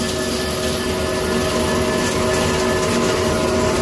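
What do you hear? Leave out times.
CNC vertical turning lathe cutting a large forged ring: a steady machine hum with a few held tones over the hiss of the cut and the swirling chips.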